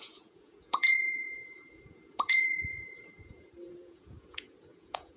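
Two bright bell-like dings about a second and a half apart, each struck sharply and ringing on for about a second as it fades, followed by a few short clicks in the second half.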